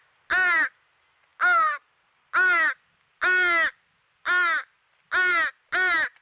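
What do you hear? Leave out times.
A fledgling American crow begging.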